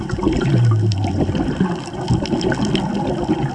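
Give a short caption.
Scuba diver breathing underwater through a regulator.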